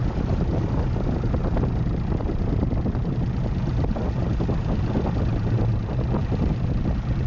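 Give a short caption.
Mercury Optimax 200 HP direct-injection two-stroke outboard running steadily at speed, with the hull slapping across wind-driven chop and wind rushing past.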